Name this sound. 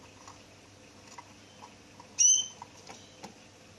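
finch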